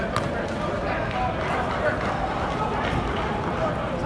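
Indistinct voices of players and coaches echoing through a large indoor football practice hall, with one sharp smack about a third of a second in.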